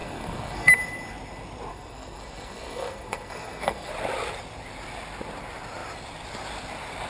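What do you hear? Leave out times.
1/8-scale electric RC buggies racing, their motor whine rising and falling as they accelerate and slow.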